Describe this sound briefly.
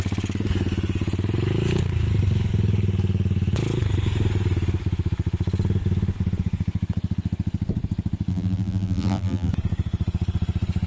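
KRY 200 dirt bike engine running close by.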